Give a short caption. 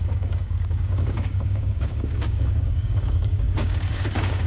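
Honda Talon 1000R side-by-side's parallel-twin engine running steadily as it drives a trail.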